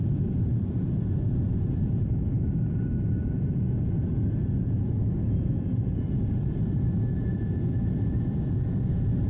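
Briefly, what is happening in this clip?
Steady low rumble inside the cabin of a Boeing 777-300ER rolling on the ground, with its GE90 engines running.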